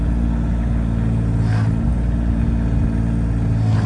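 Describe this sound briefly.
Kubota KX41-3V mini excavator's diesel engine running steadily as the machine moves, with a few short knocks.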